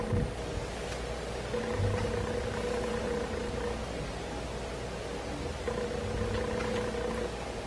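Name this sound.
hum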